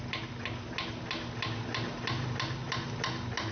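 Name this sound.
fuel primer pump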